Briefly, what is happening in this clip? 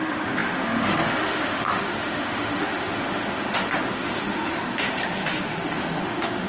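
Water sloshing and splashing in a plastic basin as a skinned snake carcass is washed by hand, with a few sharp clicks and clinks, over a steady low hum.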